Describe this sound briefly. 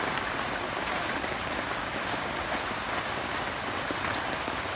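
Steady rain falling, an even, continuous hiss.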